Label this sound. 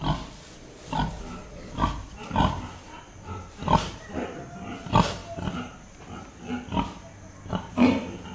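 piglet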